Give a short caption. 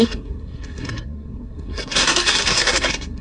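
Iced drink being sucked through a plastic straw.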